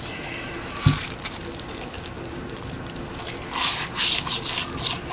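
Plastic-gloved hand rubbing salt into the skin of a whole raw fish in a tray: soft rubbing and scraping strokes, strongest in the second half, with a single light knock about a second in.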